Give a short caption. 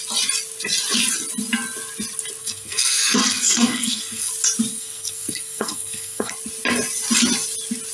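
Wooden spoon scraping and knocking against a stainless steel pot while stirring a spice paste frying in oil, in scattered short strokes. A faint steady hum runs underneath.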